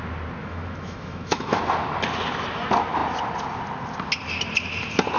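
Tennis balls being struck by rackets and bouncing on a hard court: several sharp, separate pops spaced a second or more apart.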